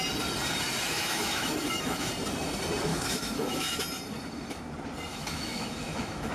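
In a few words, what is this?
diesel locomotive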